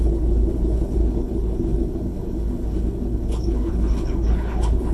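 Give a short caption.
Steady low rumble heard inside a passenger car of an ICE high-speed train as it runs along the track.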